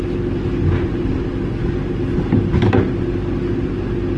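Steady low hum with a few short knocks and handling sounds about two and a half to three seconds in, as a laptop is taken from a pantry shelf and handled.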